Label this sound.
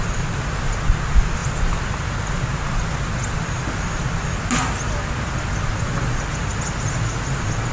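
insects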